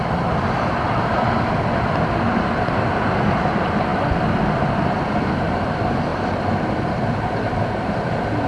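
Steady outdoor background noise with a faint low hum, unchanging and without distinct events.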